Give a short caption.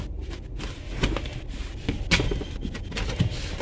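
Hands handling and rubbing over a cardboard parcel wrapped in packing tape: rustling and scraping with sharp taps.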